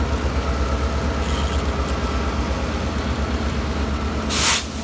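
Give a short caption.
BNSF diesel locomotives running past with a deep, steady, throbbing engine rumble.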